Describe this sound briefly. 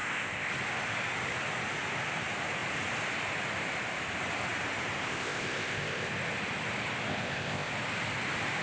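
Waterfall: a steady, loud rush of falling water that does not let up.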